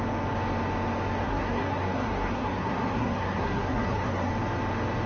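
Light aircraft's engine and propeller droning steadily in cruise flight, heard from inside the cockpit with air rush, a constant whine sitting over the drone.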